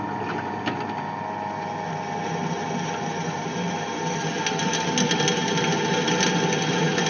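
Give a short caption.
Benchtop drill press running, its twist bit cutting into a bare metal plate: a steady motor hum.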